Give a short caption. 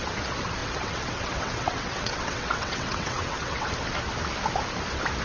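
Steady rain falling on glazed Korean earthenware onggi jars and their lids, a constant hiss with scattered sharp drop taps on the pottery.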